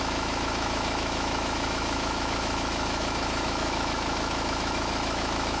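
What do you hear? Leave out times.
BMW N47 four-cylinder diesel engine idling steadily, with its clutch newly replaced to cure a shaking vibration at tick-over.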